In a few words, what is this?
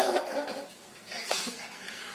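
child laughter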